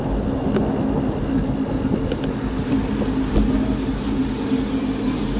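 Steady droning hum from a moving vehicle holding an even pitch, with wind rumbling on the microphone and a high hiss that builds in the second half.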